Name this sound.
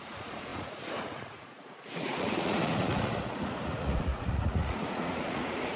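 ocean waves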